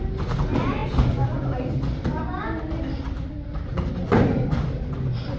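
Murmur of children's and adults' voices in a hall, with a sharp slap about four seconds in and a smaller one near the end: blows landing during full-contact karate sparring.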